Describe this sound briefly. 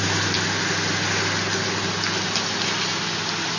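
A small child's feet splashing and scuffing through shallow muddy puddles, in scattered short splashes.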